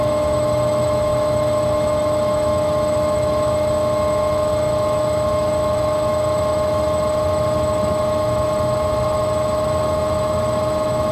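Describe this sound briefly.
A steady electrical hum.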